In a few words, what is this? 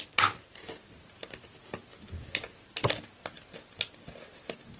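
plastic packaging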